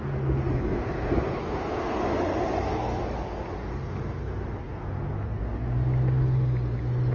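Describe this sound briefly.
Road traffic.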